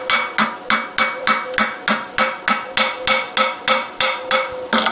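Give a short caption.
Chipping hammer striking slag off a fresh basic (7018-type) stick weld on steel plate.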